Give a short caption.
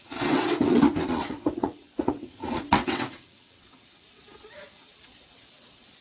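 Insects making a steady high-pitched drone, with irregular knocks, scraping and rustling from hands-on building work over it.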